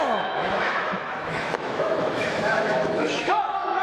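A single sharp smack from the wrestling at ringside, a little under two seconds in, among shouting voices.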